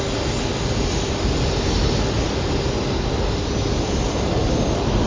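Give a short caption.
Twin MiG-21 jet engines on a converted T-34 tank running at full throttle: a loud, steady rush of jet blast carrying injected water into a burning oil well.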